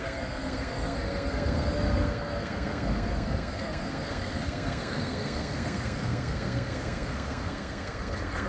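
Bombardier Flexity 2 tram running past on street track and pulling away: a steady low rumble of its wheels on the rails, with a faint whine.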